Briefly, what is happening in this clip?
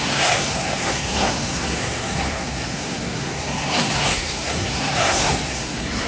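Wing slot cars racing.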